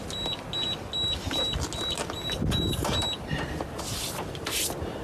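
A wired probe thermometer's alarm beeping: short high-pitched beeps, about two or three a second, that stop about three seconds in, signalling that the chicken has reached its target temperature. A few sharp clicks and knocks from handling at the grill come in the second half.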